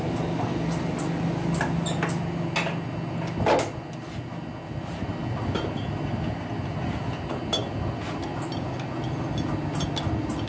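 Steady machine hum with scattered metal clinks and knocks as a threaded steel rod is set into a lathe's three-jaw chuck, one knock about three and a half seconds in louder than the rest.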